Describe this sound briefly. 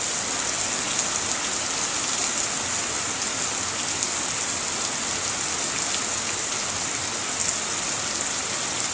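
Heavy rain falling on broad banana leaves and dense foliage.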